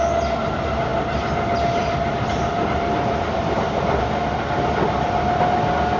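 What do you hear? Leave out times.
Kawasaki C151 metro train heard from inside the car as it pulls away slowly. Its traction motors give a strong whine that climbs gradually and steadily in pitch throughout, over a steady wheel and track rumble.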